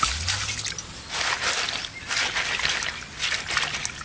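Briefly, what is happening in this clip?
Knife chopping cucumber against an enamel plate, about a dozen sharp cuts in quick succession.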